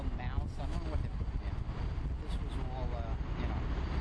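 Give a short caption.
A man talking on a city street, with a steady low rumble of wind on the microphone and passing traffic under his voice.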